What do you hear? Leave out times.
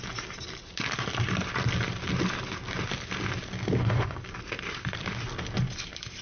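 Hands crushing and crumbling blocks of reformed gym chalk: a continuous crunchy, gritty crackle, with sharp cracks as pieces snap apart.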